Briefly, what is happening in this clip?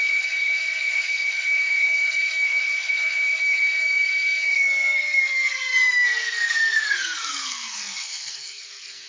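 Two-pole brushless motor driven by a Turnigy AquaStar 200A boat ESC, run up to full throttle with a rising whine, held at a steady high-pitched whine.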